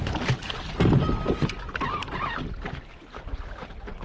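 Bow-mounted Minn Kota electric trolling motor being deployed into the water: a loud clunk about a second in, followed by a short steady tone, over wind and water lapping on the hull.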